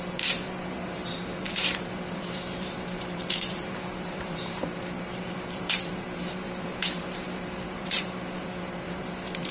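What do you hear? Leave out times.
Fresh taro (gabi) leaf stalks being cut into short pieces, each cut a crisp snip.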